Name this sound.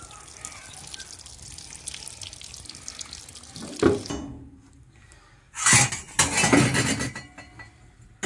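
water tap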